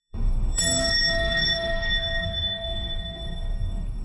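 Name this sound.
chime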